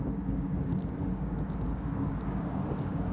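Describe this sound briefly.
Steady rush of wind and road noise picked up by a road bike's handlebar-mounted Garmin Virb XE action camera, riding at about 20 mph, with cars passing in the next lane and small ticking rattles throughout.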